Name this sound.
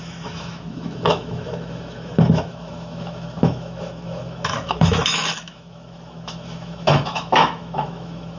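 pressure cooker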